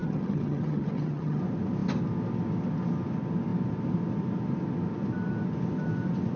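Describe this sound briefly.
Steady low rumble of the Flytoget airport express train running at speed, heard inside the passenger cabin.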